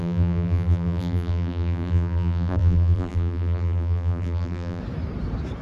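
Outdoor city ambience: a low rumble of distant road traffic, with a few faint taps.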